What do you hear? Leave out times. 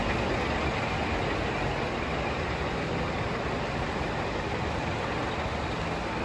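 Scania R480 truck's diesel engine idling, a steady running sound with no change in pitch.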